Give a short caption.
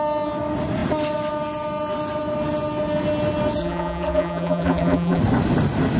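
Diesel freight locomotive horn sounding from the lead units as they move off.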